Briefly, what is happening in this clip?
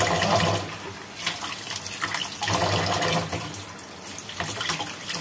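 Water running from a kitchen tap onto a hand rinsing food in the sink.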